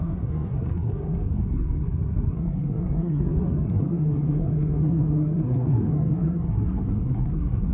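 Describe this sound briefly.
Straight-piped 6.2-litre V8 of a sixth-generation Camaro SS, heard from inside the car while cruising with a steady exhaust drone.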